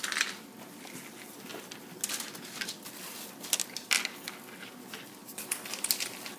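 Cats chewing dry cat treats: irregular short crunches and clicks.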